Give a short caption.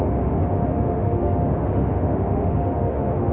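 Steady engine and road noise inside a truck cab cruising at highway speed.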